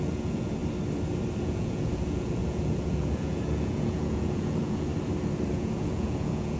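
Steady outdoor station-platform background noise, a constant low rumble with a faint unbroken hum running through it.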